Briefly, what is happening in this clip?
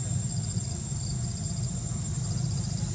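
Forest insects buzzing: a steady high-pitched drone with a softer, evenly repeating chirp beneath it, over a continuous low rumble.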